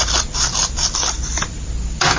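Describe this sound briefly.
Scissors cutting paper along a folded line.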